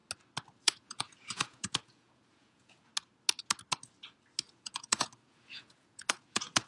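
Computer keyboard being typed on: irregular, faint keystrokes, a few a second, with short pauses between runs.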